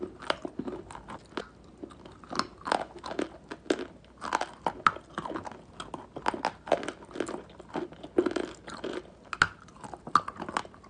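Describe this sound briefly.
A person biting off and chewing hard lumps of edible chalk and clay.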